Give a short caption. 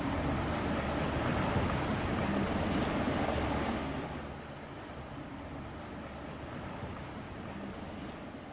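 Wind and rushing sea water around a sailboat under way at sea, a steady rush with low rumble beneath.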